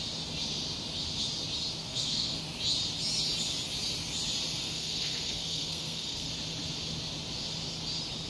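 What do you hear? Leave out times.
A chorus of cicadas singing loudly in a tree.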